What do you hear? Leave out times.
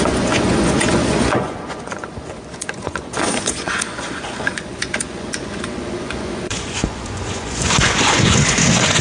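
Hands fitting screws and the gasket onto a Mercedes M272 engine's EGR valve.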